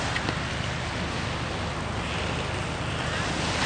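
Wind buffeting the microphone over the steady wash of small waves on the shore. The noise swells louder near the end.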